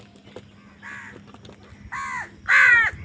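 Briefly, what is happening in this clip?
A flock of house crows cawing, harsh calls coming one after another and overlapping as they compete over food.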